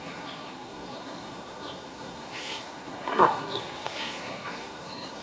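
A dog gives one short bark about three seconds in, over faint high bird chirps now and then.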